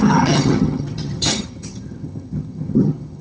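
Boiled crab shells being cracked and picked apart by hand over plates: a few scattered short cracks and clicks, about one every second.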